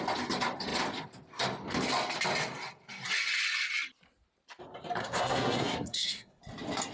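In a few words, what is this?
metal drawer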